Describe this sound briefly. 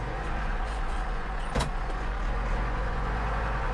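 Tractor engine running steadily, heard inside the cab while the front loader handles a bale.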